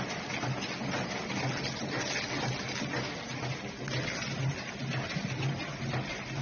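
Energy-ball flow-wrapping packaging machine running: a steady pulsing mechanical hum with a sharp click about once a second.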